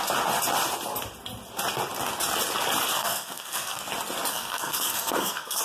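Clear plastic wrapping crinkling and rustling in irregular bursts as it is handled and pulled open, with one sharp knock about five seconds in.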